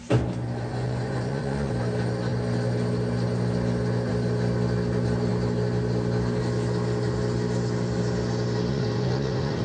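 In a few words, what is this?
washing machine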